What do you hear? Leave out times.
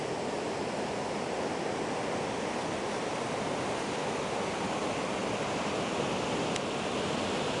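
Ocean surf rushing steadily as waves break, growing slowly louder.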